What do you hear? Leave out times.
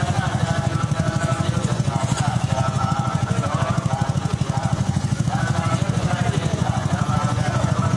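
Motorcycle engine running steadily close by, a continuous low drone.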